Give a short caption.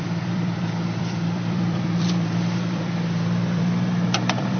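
Steady engine drone from a pickup truck and a line of four-wheelers it is towing through deep floodwater.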